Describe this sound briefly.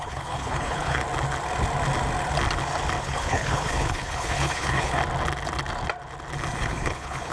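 Steady rush of wind on the microphone of a camera mounted on a racing bicycle at speed, mixed with tyre and drivetrain noise.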